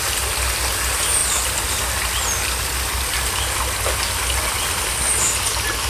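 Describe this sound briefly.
Shallow river water flowing and trickling steadily, with a low rumble underneath.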